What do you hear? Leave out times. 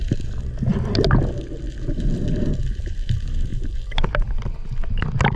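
Seawater sloshing and gurgling around a diver's camera, with a steady low rumble and many scattered sharp clicks and knocks.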